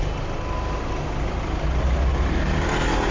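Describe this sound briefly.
Street traffic: car and bus engines running in a steady low rumble.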